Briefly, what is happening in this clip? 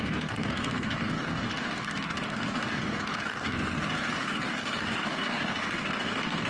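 Single-cylinder diesel engine of a two-wheel walking tractor running steadily while it pulls a trailer loaded with rice sacks, with a fast, even chugging beat.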